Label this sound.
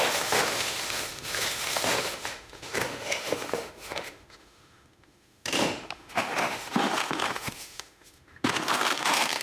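cardboard packaging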